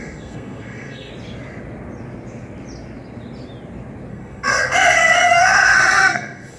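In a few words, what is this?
rooster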